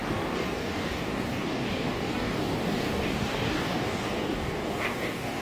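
Ocean surf washing onto a beach: a steady, even rush of breaking waves.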